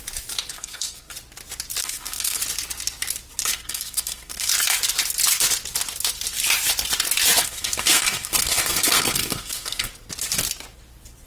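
Foil wrapper of a Pokémon TCG booster pack crinkling and being torn open by hand. It makes a dense crackle that grows louder in the second half and dies away near the end.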